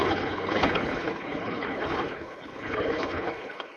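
Motorcycle riding sound picked up by the onboard camera: a low, even mix of engine and road noise with no clear engine note, dropping away near the end.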